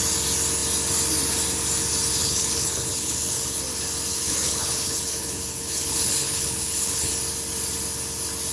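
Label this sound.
hiss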